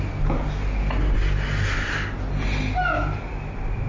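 Steady low room hum with two light clicks and a short rubbing rustle, like a phone being handled while it films.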